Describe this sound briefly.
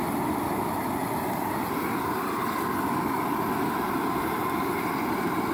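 MagFire+ 500,000 BTU propane weed-burner torch running at full flame: a loud, steady rush with a hum through it.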